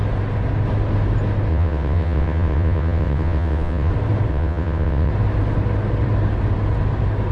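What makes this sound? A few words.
rumble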